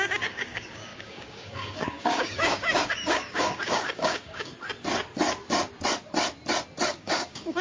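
Fresh coconut meat grated by hand: a half coconut scraped back and forth across a grater in a quick, even run of scraping strokes, several a second.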